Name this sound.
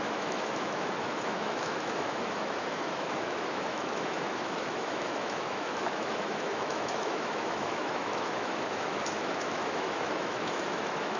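rain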